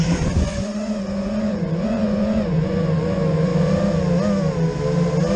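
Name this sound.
drone motor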